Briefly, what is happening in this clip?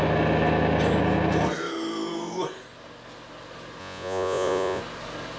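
A live band's final distorted electric-guitar chord rings out loud and steady over deep low notes.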